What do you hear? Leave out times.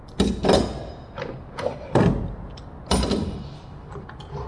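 Small clamps being unclamped from a wooden frame and set down on a wooden workbench: a string of irregular clacks and knocks, some coming in quick clusters.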